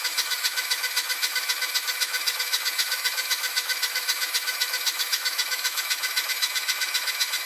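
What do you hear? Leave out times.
Starter motor cranking a freshly rebuilt 1380 A-series Mini engine with the spark plugs out, a steady, rapidly pulsing whirr. The engine is being spun over to build oil pressure before its first start.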